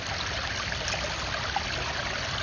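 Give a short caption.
River water flowing steadily, a constant even rush.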